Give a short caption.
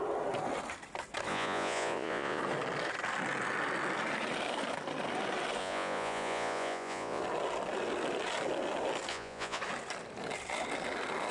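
Skateboard wheels rolling over asphalt: a continuous gritty rumble with scattered clacks.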